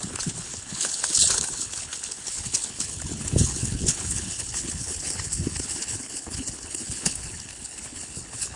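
A flock of sheep moving over dry leaf litter and twigs: a patter of many hooves with crackling and rustling.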